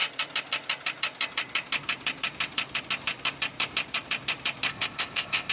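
2003 Chevy Silverado V8 idling with a loud, sharp, rapid ticking, about seven ticks a second. The owner suspects a bent pushrod, a sticking exhaust valve or a bad lifter, and the engine idles with a really bad shake.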